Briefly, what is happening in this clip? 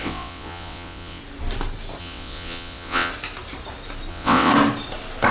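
Small scissors snipping through a thin paper card insert, several separate sharp cuts, with paper and plastic packaging rustling in the hands.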